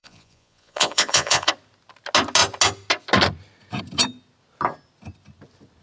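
Sharp metallic clicks and clinks in quick runs of four or five, from hand tools and loose clutch hardware being handled on a rotary cutter's slipper clutch. They start about a second in and thin out to faint ticks near the end.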